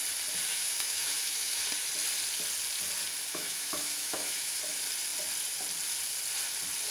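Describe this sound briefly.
Shrimp and onion sizzling in hot oil in a small nonstick frying pan, a steady hiss, with scattered light taps and scrapes of a wooden spatula stirring them.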